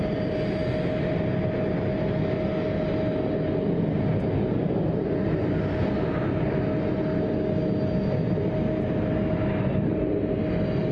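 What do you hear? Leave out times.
Airliner jet engines running on the runway: a steady, loud rumble.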